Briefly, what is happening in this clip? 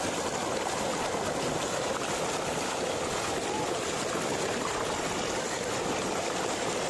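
Muddy floodwater rushing and churning in standing waves close to the microphone: a steady, loud rush of water with no let-up.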